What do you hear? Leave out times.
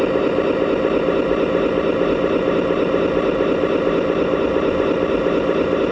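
Engine sound of a 1:16-scale RC military model, running steadily at an unchanging speed.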